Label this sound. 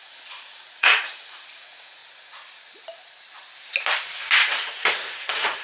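seasoning shaker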